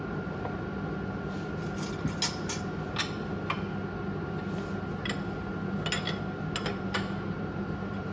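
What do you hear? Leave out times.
Steel clamps, spanner and tooling clinking and knocking on a radial arm drill's cast table as the set-up is checked and tightened before reaming: scattered metallic clicks and clanks.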